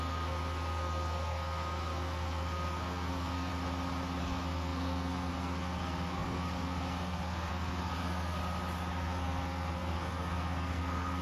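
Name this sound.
crane engine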